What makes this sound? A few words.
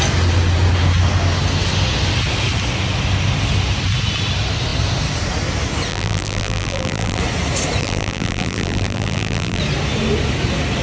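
engine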